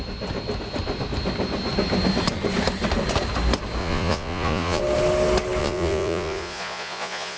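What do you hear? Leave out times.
NZR W class 2-6-2T steam tank locomotive working a train past at close range.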